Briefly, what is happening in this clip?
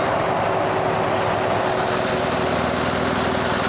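Scania R500 truck's V8 diesel engine running steadily as the truck drives, heard close alongside with tyre and road noise.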